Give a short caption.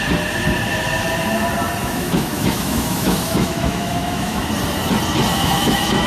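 JR West 225-5100 series electric train, coupled to a 223 series set, pulling out of the station.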